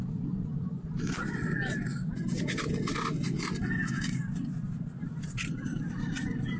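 Fingers digging and scraping in wet sand, with a few sharp clicks, over a steady low rumble.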